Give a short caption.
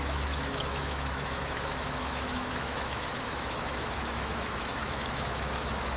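Small garden-pond waterfall splashing steadily into the pond, with a low hum underneath.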